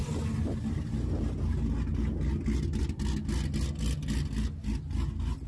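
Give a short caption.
Cadillac CTS-V's V8 running at low revs with a deep, steady rumble.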